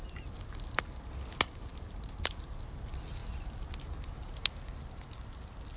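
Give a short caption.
Fire crackling.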